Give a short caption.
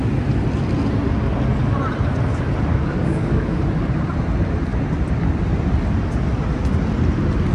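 Steady city traffic noise, a low continuous rumble of road vehicles, with faint voices of people nearby mixed in.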